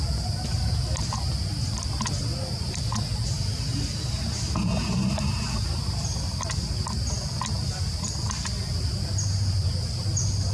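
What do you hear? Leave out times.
Insects in a steady high-pitched drone.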